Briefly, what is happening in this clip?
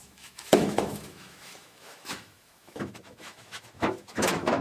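Irregular thumps, knocks and scraping as heavy rubber belting is unrolled and handled on a concrete floor.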